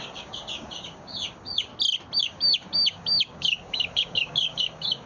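Week-old Orpington chicks peeping: a rapid run of loud, high peeps, about three or four a second, strongest in the middle.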